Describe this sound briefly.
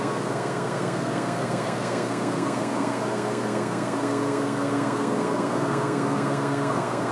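Steady mechanical room hum, an even drone carrying a few low steady tones.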